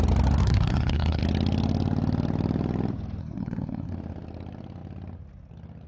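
Motorcycle engine running, loudest at the start, with its pitch rising a little before dropping about three seconds in. The sound then fades away steadily.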